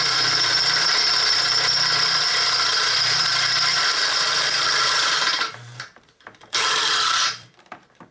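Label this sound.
electric drill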